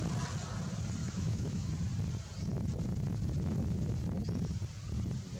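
Steady low wind rumble on the microphone.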